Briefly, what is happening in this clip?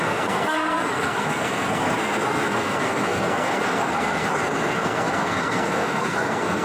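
KRL Commuter Line electric multiple unit passing at close range.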